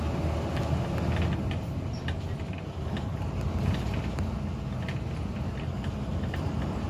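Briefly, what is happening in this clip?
Steady engine and road noise of a moving vehicle, heard from inside as it drives along.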